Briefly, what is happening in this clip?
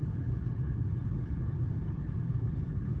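Steady cabin noise inside a Boeing 757-200 airliner: a loud, even low rumble of engines and airflow with a few faint steady tones above it.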